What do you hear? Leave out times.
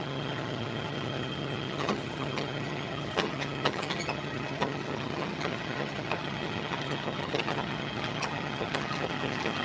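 John Deere 350B crawler dozer's engine running steadily as its steel tracks climb onto stacked wooden timbers.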